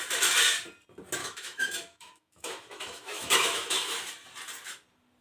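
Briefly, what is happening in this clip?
Stainless steel plates and bowls clinking and scraping together as they are handled and set down, with crinkling plastic wrapping. The sound comes in several bouts with quieter pauses between them.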